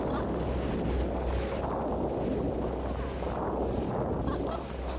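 Wind buffeting the microphone on a moving boat, over a steady low engine drone and water rushing along the hull.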